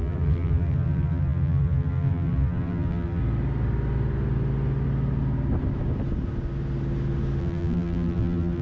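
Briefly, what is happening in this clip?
Motor cruiser's engine running steadily while under way, with wind on the microphone.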